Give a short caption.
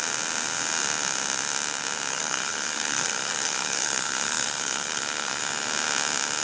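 MIG (GMAW) welding arc from a Millermatic 252 running in short-circuit transfer at low settings, 230 in/min wire feed and 17.4 V: a steady, dense, noisy buzz.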